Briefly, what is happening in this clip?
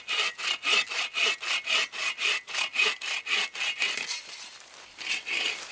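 Hand saw cutting across a fallen log, with steady back-and-forth raspy strokes.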